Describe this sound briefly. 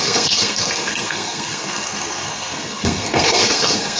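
Pakoras deep-frying in hot oil in a karahi, a steady sizzle, with a metal wire skimmer and slotted spoon clinking and scraping against the pan several times as the fried pakoras are lifted out.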